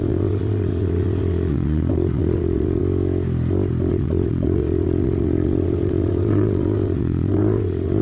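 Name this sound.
dirt bike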